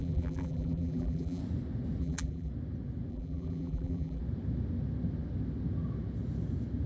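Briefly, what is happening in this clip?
Car road and engine noise heard from inside the moving vehicle.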